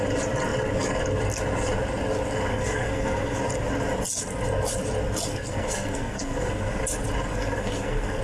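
Steady low room hum with faint scattered clicks and light handling rustles, a little louder about four seconds in.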